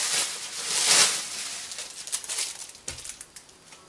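Clear plastic packaging crinkling and rustling as a notebook is unwrapped, busiest in the first second and a half. A light knock about three seconds in as a notebook is set down on the table.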